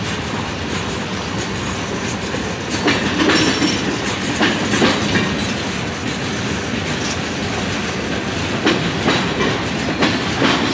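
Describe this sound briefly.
Freight train cars rolling past, steel wheels clicking over rail joints in uneven clusters over a continuous rumble.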